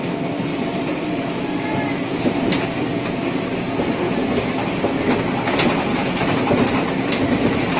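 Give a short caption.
Inside a moving Škoda 32Tr SOR trolleybus: the steady hum of the electric drive over road and body noise.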